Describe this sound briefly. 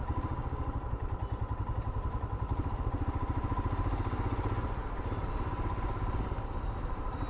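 Royal Enfield Himalayan's 411 cc single-cylinder engine running under way, with steady road and wind noise.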